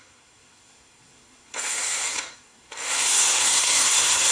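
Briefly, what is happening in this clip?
Cordless drill boring an angled pocket hole into a hardwood board, run in five bursts with a steady whine.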